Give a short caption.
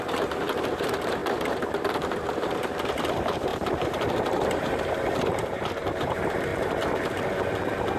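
Small motor vehicle engine running steadily with a rattle.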